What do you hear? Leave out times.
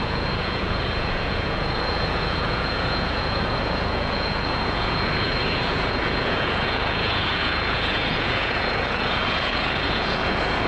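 Cessna Citation business jet's turbofan engines running loudly on the ground during an engine adjustment run: a steady jet rush with a high whine on top.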